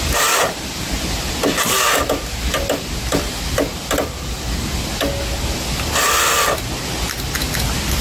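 Light plastic clicks and three short scraping rustles as a power mirror switch and its wiring connector are handled, with a terminal being bent by hand to make better contact.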